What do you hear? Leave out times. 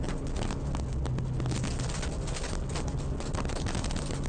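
Rally car engine under hard acceleration, its pitch stepping with gear changes, heard from inside the cabin over loud gravel and tyre noise with stones clicking against the car.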